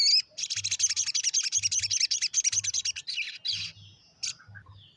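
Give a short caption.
Olive-backed sunbird (sogon) singing.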